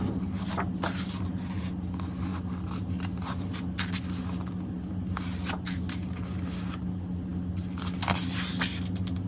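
Pages of a paperback coloring book being turned by hand: a string of short paper rustles and flicks, over a steady low hum.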